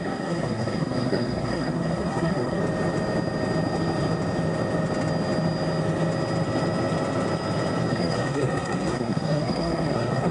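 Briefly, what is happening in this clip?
Bell 206 JetRanger helicopter's Allison 250 turboshaft engine and rotor running, heard inside the cabin: several steady high whines over a dense, even rumble.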